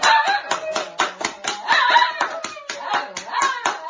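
Two people clapping their hands quickly and unevenly, about five claps a second.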